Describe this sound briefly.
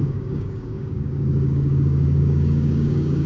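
Cummins ISX inline-six diesel in a loaded International ProStar dump truck, heard from inside the cab while pulling on the road.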